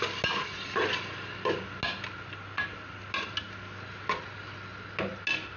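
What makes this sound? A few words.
stirring pot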